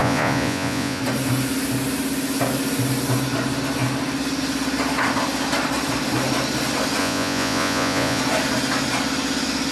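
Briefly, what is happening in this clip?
A small motor hums steadily.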